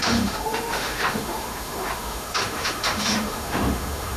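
Irregular sharp clicks and knocks of hand work with tools and parts, the loudest just after the start and again about halfway through.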